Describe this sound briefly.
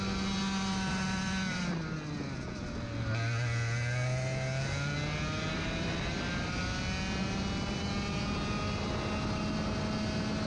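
Onboard sound of a racing kart's two-stroke engine at full race pace. It revs hard up each straight and drops sharply on braking into the corners, several times, ending in a long climb in pitch. Wind and tyre noise from the onboard mic run under it.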